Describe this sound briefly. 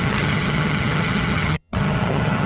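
Compact tractor engine idling steadily.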